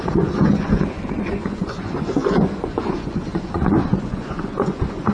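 A large cardboard box being handled and opened by hand: scattered soft taps and knocks of cardboard, with a sharper knock about three and a half seconds in.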